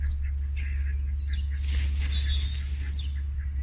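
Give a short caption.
Wild birds singing: a busy mix of short chirps, whistles and quick trills, over a steady low hum.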